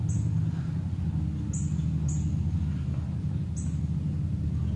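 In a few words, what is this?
chirps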